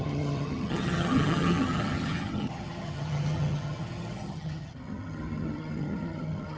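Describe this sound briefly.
Off-road Jeep engines revving under load across a quick run of separate trail clips.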